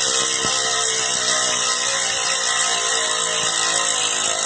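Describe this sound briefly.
Rear bicycle freehub buzzing as the wheel spins freely, its ratchet clicking so fast it runs together into a steady high buzz.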